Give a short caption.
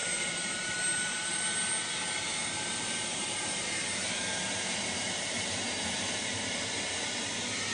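Turbine helicopter running steadily.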